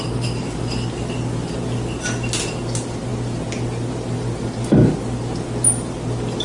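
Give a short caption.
Wooden rungs of a hanging rope ladder knocking and clacking as a marmoset climbs and swings on it: about seven sharp knocks at irregular intervals.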